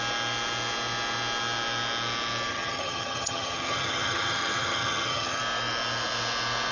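Steady electrical hum from the lab equipment: several high, whining tones over a low buzz that pulses several times a second. A single short, sharp click comes about three and a half seconds in.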